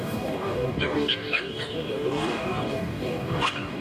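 Voices of a crowd chattering, with dogs barking: a quick run of short, high-pitched barks about a second in.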